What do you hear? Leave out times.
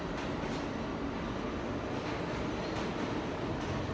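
An R160B subway train with Siemens AC propulsion pulling into a station, loud with the rumble of wheels on rails.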